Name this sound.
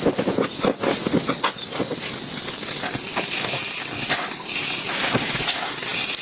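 insects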